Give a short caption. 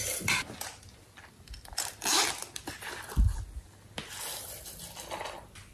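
Hands handling small plastic containers, a plastic egg capsule and a pineapple-shaped plastic jar: irregular rustling and scraping of plastic with occasional sharp clicks, in short bursts with quiet gaps between them.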